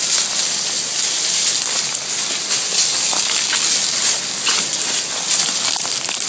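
Footsteps crunching and rustling through dry leaf litter on a forest floor: scattered, irregular crackles of leaves underfoot.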